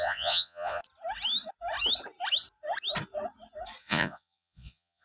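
Guinea pigs squealing while being handled: a run of short rising squeaks, about three a second, that stops about two and a half seconds in. A single sharp knock follows about a second later.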